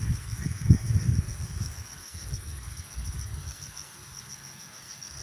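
Insects calling in a steady, high, rapidly pulsing trill, over low bumps and rumble of handling noise on the microphone, the loudest bump about half a second in.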